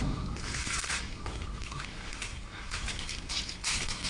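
Close rustling and scuffing of clothing and gear, with scattered small clicks and brief swishes, as the wearer moves and shifts.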